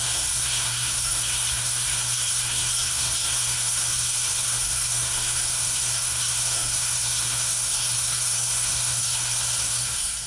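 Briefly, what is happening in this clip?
Kitchen tap running onto rice noodles in a bowl.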